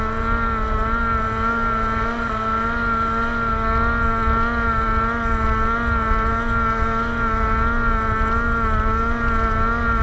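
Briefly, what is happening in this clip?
Engine of a small wooden racing boat running at speed, heard from on board: a loud, steady drone that wavers slightly in pitch.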